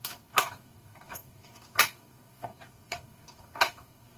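Cartridges being pressed one at a time into an AR-15 magazine by hand, each seating with a sharp metallic click. About seven clicks at uneven intervals, the loudest about two seconds in.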